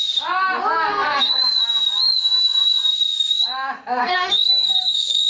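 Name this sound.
whistle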